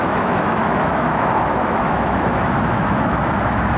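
Steady road traffic noise: an even, continuous rush of passing vehicles with no single event standing out.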